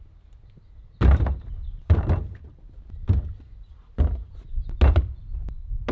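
Plastic jugs of liquid lawn products set down one by one on a plastic trash bin lid: five thunks about a second apart, then a lighter click near the end.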